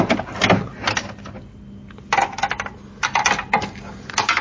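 Plastic and metal parts clicking and scraping in short clusters, about six in all, as a transfer roller is fitted back into its seat inside a Xerox Phaser 3330 laser printer.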